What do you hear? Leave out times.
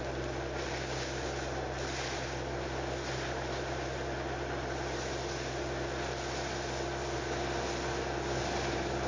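Menzi Muck A91 walking excavator's diesel engine running steadily under load, with a steady whine over the engine note, as the machine works with a forestry mulching unit.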